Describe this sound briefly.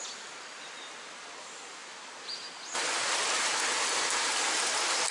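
Stream water rushing steadily past the rocks.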